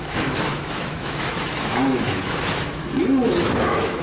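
Wrapping paper rustling and crumpling, with a louder rustle near the end.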